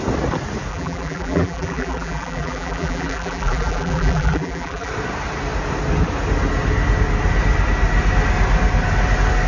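Strong wind buffeting the microphone on a passenger ship's open deck: a heavy, gusting rumble that grows stronger in the second half.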